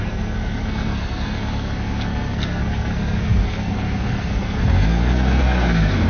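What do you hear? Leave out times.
BMW car engine idling steadily.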